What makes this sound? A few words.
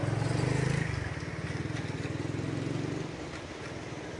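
vehicle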